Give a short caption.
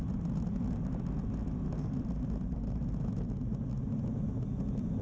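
Wind buffeting the microphone of a camera on a moving bicycle: a loud, steady low rumble, with road noise under it.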